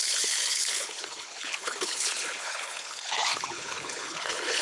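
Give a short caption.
Seawater pouring, splashing and sloshing as a collapsible rope bait bucket is emptied and dipped into the sea from a breakwater.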